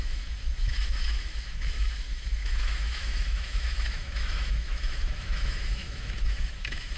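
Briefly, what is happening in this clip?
Skis hissing and scraping over packed snow on a downhill run, with wind buffeting the microphone as a constant low rumble.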